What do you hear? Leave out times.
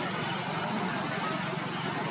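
Steady outdoor background noise with a low hum and a few faint clicks.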